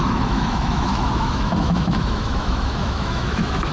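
A yellow water hose being pulled off a hose reel, with a few plastic clicks and knocks about one and a half seconds in and again near the end, over a steady low rumble.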